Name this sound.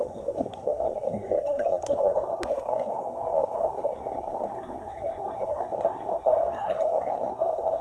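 engine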